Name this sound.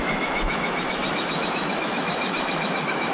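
bird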